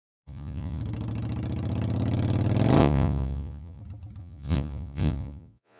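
Motorcycle engine revving: the revs climb to a peak about two and a half seconds in and drop back, then two short throttle blips, before it cuts off suddenly.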